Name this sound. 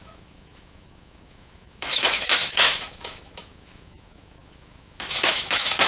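punching bag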